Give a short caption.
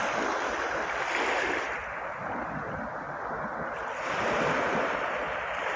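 Small sea waves breaking and washing over a pebble shore.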